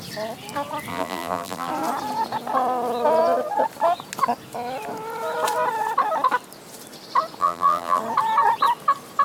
Sonniger Ostersonntag, Hühner gackern zufrieden, im Hintergrund ein Pony, das polternde Geräusche verursacht.
Sony D100 mit UsiPro-Mikros.
Niedersachsen, Deutschland, 17 April 2022, 17:00